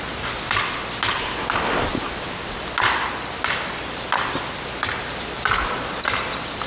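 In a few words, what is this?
wood knocking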